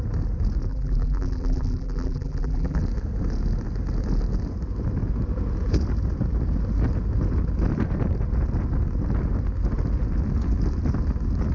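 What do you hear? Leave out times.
Steady wind rush on the microphone of a camera mounted on a road bike riding at speed, with tyre noise on a concrete road.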